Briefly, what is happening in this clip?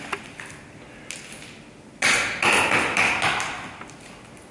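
A sculpting tool knocking and slapping against wet modelling clay.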